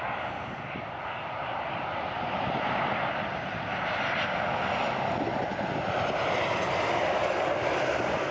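Jet engines of a Ryanair Boeing 737 on final approach, flying low past and about to land: a steady jet rush that grows gradually louder as the plane nears.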